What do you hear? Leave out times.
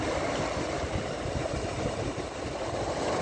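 Sea waves breaking and washing onto the shore.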